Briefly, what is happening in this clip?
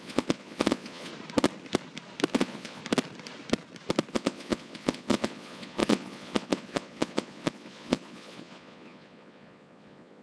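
Fireworks display at full barrage.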